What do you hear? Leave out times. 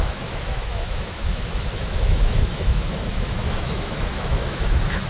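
Ocean surf washing steadily over rocks, with gusts of wind buffeting the microphone.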